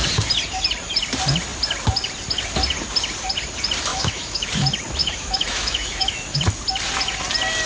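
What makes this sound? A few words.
bird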